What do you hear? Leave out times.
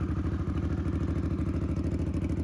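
Harley-Davidson Sportster S's 1250 cc liquid-cooled V-twin idling steadily through an aftermarket muffler.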